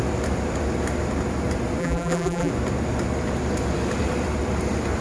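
Idling diesel engines of a standing diesel-hauled passenger train: a steady low drone with no change in pitch or level.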